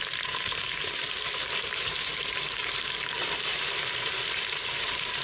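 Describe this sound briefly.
Raw boneless beef chunks frying in hot oil in a steel pressure-cooker pot, a dense steady sizzle full of small crackles and spits, with some stirring as the pieces are pushed around. This is the searing stage, the meat just added to the oil with ginger-garlic paste and cumin.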